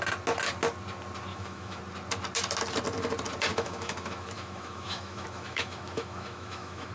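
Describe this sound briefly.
Precision screwdriver driving small screws into the back cover of a Dell G7 7700 laptop: irregular light clicks and taps of the bit and screws against the cover, in scattered clusters with short pauses between.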